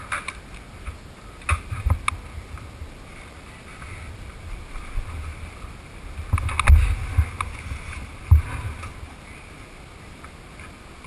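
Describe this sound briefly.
Motorcycle running at low speed with wind noise on the helmet-mounted microphone.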